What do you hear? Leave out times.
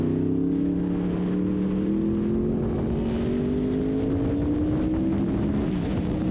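Yamaha R1 sportbike's inline-four engine heard from the rider's seat, pulling at speed with its pitch climbing and stepping back at each gear change, over heavy wind noise.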